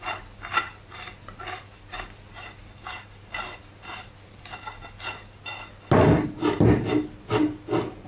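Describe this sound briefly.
Red Bessey pipe clamp head being fitted onto a metal pipe and slid along it: loud metal knocks and scrapes of the clamp on the pipe.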